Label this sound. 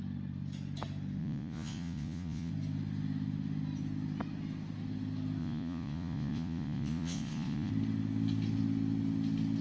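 diesel locomotive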